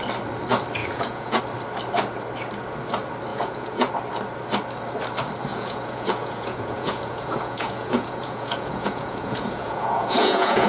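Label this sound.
slurping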